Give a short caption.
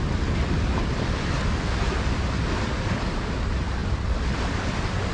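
Steady rushing wind-and-water noise with wind buffeting the microphone, heavy in the low end.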